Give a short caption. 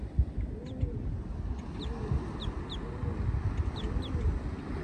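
Small surf washing up on the beach, with wind rumbling on the microphone. Over it, birds call.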